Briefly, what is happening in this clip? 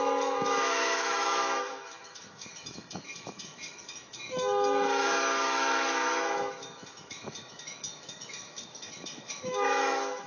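Baldwin RS4TC diesel locomotive's air horn sounding a chord of steady tones in the grade-crossing pattern: two long blasts, one short.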